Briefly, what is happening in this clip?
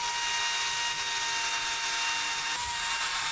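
Electric drill running at a steady speed, spinning a metal ring on a mandrel as it is sanded and polished: a steady whine over a hiss.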